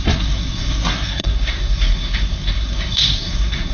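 Light ticks and clicks of a small perfume bottle being handled, with a short spray of perfume about three seconds in.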